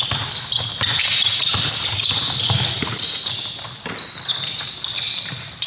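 Basketball pickup game on a hardwood gym floor: a dense run of short, high sneaker squeaks, with the ball bouncing now and then.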